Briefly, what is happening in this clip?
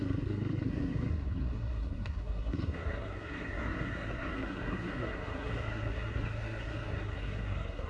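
Adventure motorcycle engine running on a dirt track, its note rising and falling with the throttle.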